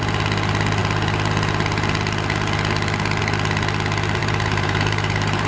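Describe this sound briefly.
Komatsu PC210 hydraulic excavator's diesel engine running at a steady speed, together with a soil screening plant and its conveyor running continuously as soil is screened.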